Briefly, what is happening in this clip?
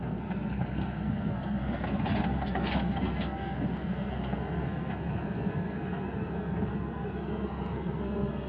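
Excavator's diesel engine running steadily as the boom and bucket work.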